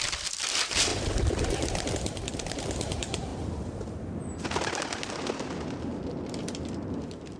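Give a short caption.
A large sheet of paper crinkling and crackling as it is unfolded, in two spells of rapid crackles.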